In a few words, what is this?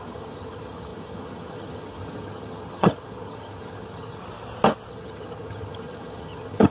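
beehive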